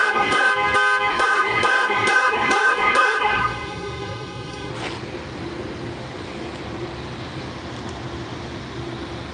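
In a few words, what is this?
car horn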